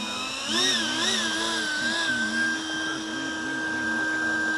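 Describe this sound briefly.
Electric ducted fan of a Durafly Sea Vixen RC jet (BL15 fan unit driven by an E-flite BL32 3200kv motor) whining at part throttle as it taxis.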